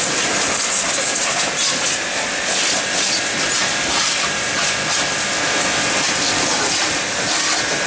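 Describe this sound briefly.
Small pressure washer's high-pressure water jet spraying a motorcycle's wheel, fork and engine: a loud steady hiss that swells and fades as the jet sweeps over the metal.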